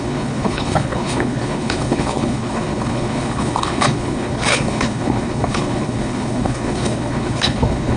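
Paper pages of a small folded zine being turned and flexed by hand: scattered soft rustles and sharp little clicks, the sharpest ones in the second half, over a faint low hum.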